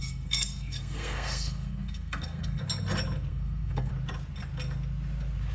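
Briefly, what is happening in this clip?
Hand tools working subframe bolts: ratchet clicks and metal-on-metal clinks in short, irregular bursts over a steady low hum.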